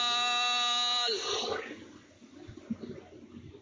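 A military commander's drawn-out drill command, one long vowel held on a steady pitch, breaking off with a drop in pitch just over a second in. After it comes faint open-air hiss with a few small clicks.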